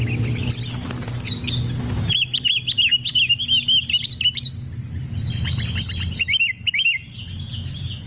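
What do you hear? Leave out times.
Sooty-headed bulbuls calling.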